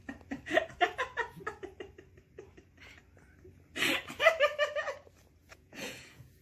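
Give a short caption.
People laughing in several bursts, with breathy giggling.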